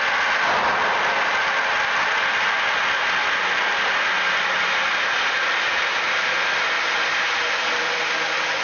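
Water forced through a partly open VAG EKN butterfly valve, cavitating as the handwheel is turned: a loud, steady rushing hiss of collapsing bubbles that eases slightly near the end.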